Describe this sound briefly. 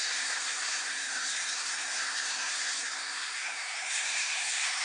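Handheld rotary tool with a sanding drum grinding the die-cast metal body of a Hot Wheels car. It gives a steady high motor whine over a grinding hiss, and the pitch dips briefly several times as the drum is pressed harder into the metal.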